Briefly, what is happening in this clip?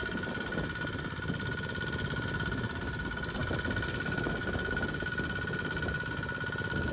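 Single-cylinder diesel engine of a two-wheel walking tractor running steadily under load as it pulls a trailer through deep mud. A steady high whine runs over the engine's low chug.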